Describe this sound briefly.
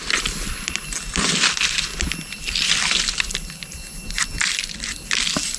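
Knife scraping and trimming the soil off freshly picked Amanita mushroom buttons in gloved hands, with dry leaf litter rustling: a string of short, irregular scrapes and crackles.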